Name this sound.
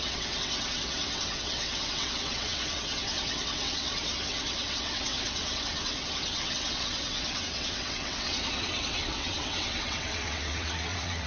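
car engine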